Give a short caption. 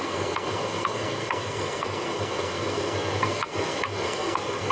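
Cleaver chopping vegetables on a wooden cutting board.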